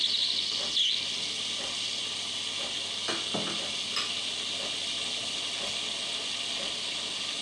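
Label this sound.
milk frother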